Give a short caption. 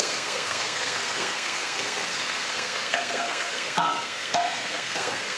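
Chopped onions frying in hot mustard oil in a metal kadhai, a steady sizzle.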